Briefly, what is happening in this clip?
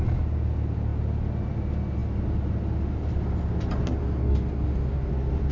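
Steady engine and road hum heard from inside a moving vehicle's cabin.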